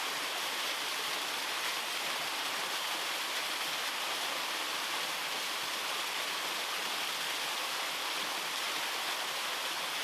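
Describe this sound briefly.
Small waterfall pouring into a shallow rocky pool: a steady, even rush of falling water.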